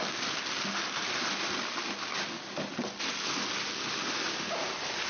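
Thin plastic packaging bag rustling and crinkling steadily, with many sharp crackles, as a blender motor base is pulled out of it.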